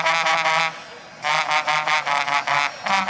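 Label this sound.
marching band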